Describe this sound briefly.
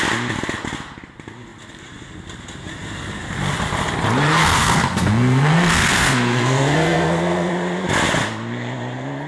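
Mitsubishi Lancer Evolution rally car's turbocharged four-cylinder engine revving hard through the gears, its pitch climbing and dropping at each shift.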